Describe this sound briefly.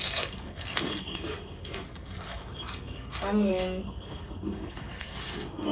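Tortilla chips crunching as they are bitten and chewed.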